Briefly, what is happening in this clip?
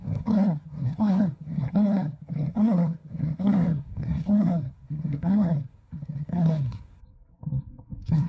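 Leopard giving its sawing call.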